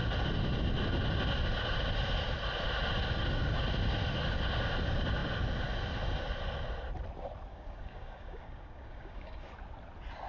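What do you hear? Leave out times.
Bicycle riding over snow, heard from a handlebar-mounted camera: a loud, steady rumble of tyre and frame vibration and wind on the microphone, with a constant hum underneath.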